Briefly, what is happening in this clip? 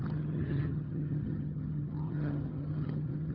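Motocross bike engines revving hard, their pitch rising and falling over and over as the riders open the throttle and shift.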